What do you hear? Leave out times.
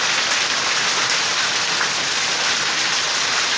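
Heavy rain mixed with small hail pelting the ground, standing water and a hedge: a loud, steady, dense hiss.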